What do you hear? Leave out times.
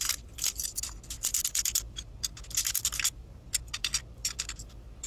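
Hand assembly of an RC truck kit chassis: irregular light clicks and clinks of small screws, a screwdriver and the chassis frame rail being handled and driven together.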